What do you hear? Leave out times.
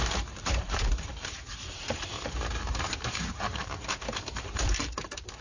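A plastic trim pry tool worked against a car's centre-console trim panel: scattered clicks and knocks of plastic on plastic as the panel is prised from its sides.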